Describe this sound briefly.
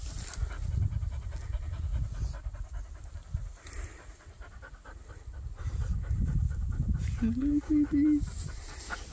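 A dog panting, over a low, uneven rumble on the microphone.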